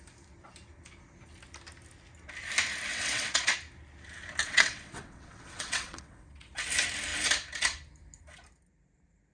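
A window shade being opened by hand: two bursts of rattling and scraping, about two and a half seconds in and again about six and a half seconds in, with scattered clicks between them.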